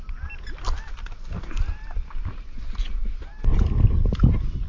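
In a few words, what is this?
bird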